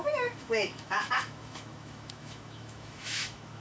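Young puppies whining and yipping in short, high, falling cries while held in a wait for their food, with a quick run of raspy yips about a second in. A short hiss follows a little past three seconds.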